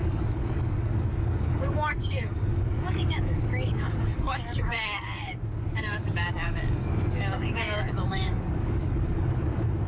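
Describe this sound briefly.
Steady low rumble of road and engine noise inside a car's cabin while driving on a highway.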